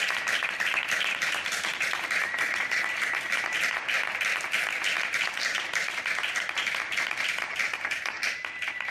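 Audience applauding, the dense clapping thinning to a few scattered claps and dying away near the end.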